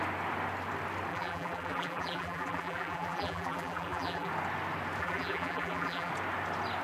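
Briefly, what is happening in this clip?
Distant jet noise from a taxiing Cessna Citation Bravo's two turbofans.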